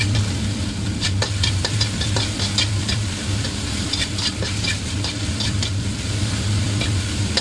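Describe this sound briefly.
Chopped chillies, shallots, garlic and shrimp paste sizzling in hot oil in a nonstick wok while a slotted spatula stirs them, knocking and scraping against the pan many times. A steady low hum runs underneath.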